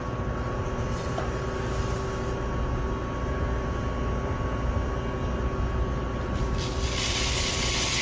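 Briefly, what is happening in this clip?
Electric fan of a budgie seed-cleaning machine running steadily at full speed with a constant hum and low rumble.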